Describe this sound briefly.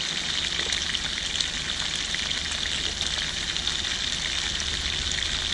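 Pieces of meat just starting to fry, sizzling steadily, with small pops and crackles scattered through the sizzle.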